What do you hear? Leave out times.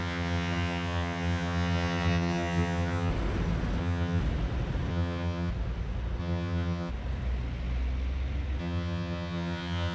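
Vintage Massey Ferguson tractors driving past one after another, their engines running steady and low, louder each time one passes close.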